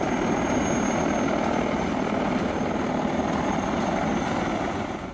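Mi-28 attack helicopter flying low past, its rotor and engine noise loud and steady with a thin high whine over it. The sound drops off a little before the end.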